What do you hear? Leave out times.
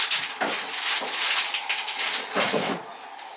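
Things being handled and shifted about in a kitchen cabinet.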